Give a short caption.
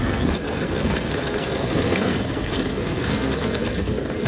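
Steady low background rumble with a few faint, scattered clicks.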